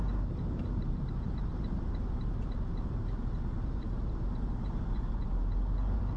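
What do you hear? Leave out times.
Semi-truck's diesel engine and road noise heard from inside the cab while driving, a steady low rumble.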